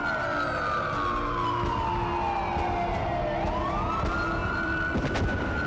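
Wailing sirens, several overlapping, each quickly rising in pitch and then sliding slowly down, with a short thump about five seconds in.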